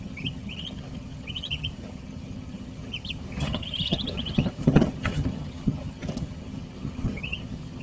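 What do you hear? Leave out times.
A brood of ducklings peeping: short, high, upward-sliding cheeps coming in scattered clusters, with a few soft knocks among them.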